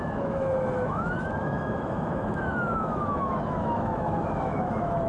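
Police siren wailing, heard from inside a moving patrol car over steady road and engine noise. The pitch falls, sweeps up quickly about half a second in, holds briefly, then falls slowly.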